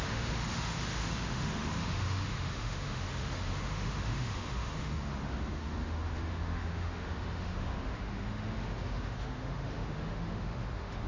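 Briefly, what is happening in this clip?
City road traffic: a steady rumble of cars and other motor vehicles going past.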